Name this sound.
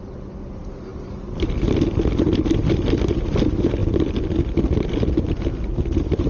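wind noise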